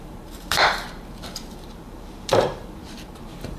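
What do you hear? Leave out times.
Kitchen knife cutting an apple on a wooden cutting board: quiet slicing and crunching.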